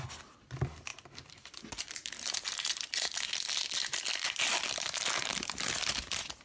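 Foil wrapper of an Upper Deck Series 1 hockey card pack being torn open and crinkled by hand: a dense crackling that builds up over the first couple of seconds and stops shortly before the end.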